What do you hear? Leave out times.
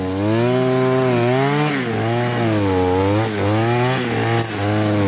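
Petrol string trimmer (whipper snipper) idling.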